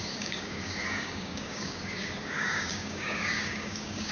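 Crows cawing about four times in the background, over a steady low hum. Fingers mixing rice on a steel plate make small scattered clicks.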